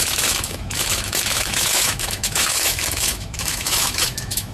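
Thin clear plastic parts bag crinkling as it is handled and opened to take out a model-kit runner, an irregular run of rustling crackles.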